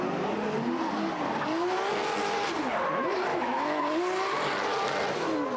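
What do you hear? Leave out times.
Drift car engine revving up and down over and over.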